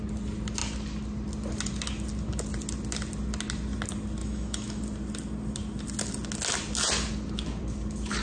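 Clear plastic protective bag crinkling and tearing as fingers peel it off a new kitchen appliance, with two louder crackles close together about six and a half seconds in. A faint steady hum runs underneath.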